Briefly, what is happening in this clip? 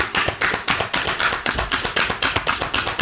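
A tarot deck being shuffled by hand.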